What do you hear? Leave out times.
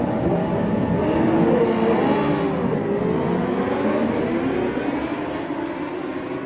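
A grid of 650 cc inline-four Honda CBR sport bikes launching from a standing race start. Many engines rev at once, their pitches rising and falling as they accelerate, and the sound fades gradually as the pack pulls away.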